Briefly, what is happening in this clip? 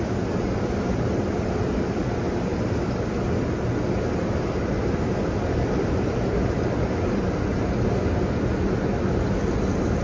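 Automatic car wash air-dryer blowers running with a steady, loud roar, heard from inside the car.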